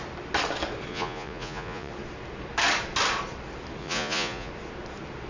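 Metal non-stick baking sheets clanking against each other as they are pulled apart and handled: a string of sharp, ringing metallic knocks, the loudest about two and a half seconds in.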